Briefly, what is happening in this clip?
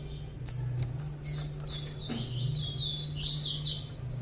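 Small songbirds chirping.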